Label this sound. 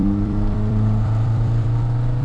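car engine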